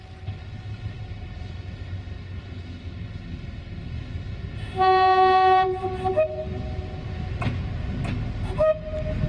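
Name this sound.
train horn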